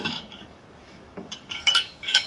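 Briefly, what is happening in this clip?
Scattered metal clinks and taps, each ringing briefly, as the steel shift forks and gear clusters of a Honda Prelude manual transmission are handled and fitted together.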